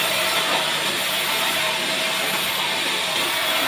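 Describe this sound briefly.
Large vertical band saw running steadily as it rips through a thick, bark-covered log slab, giving an even, unbroken hiss.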